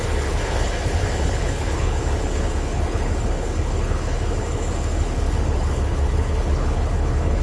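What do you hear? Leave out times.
Semi-tractor's diesel engine idling with a steady low rumble.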